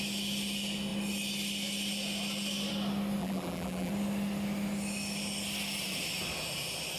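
REU1326ATC CNC router with press-down rolls running with no material on the table: a steady hum with a high hiss over it that fades and comes back, and the hum stops about six seconds in. A single short knock comes just after the start.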